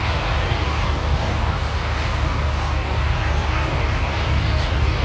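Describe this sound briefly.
Distant engine noise over a steady low rumble.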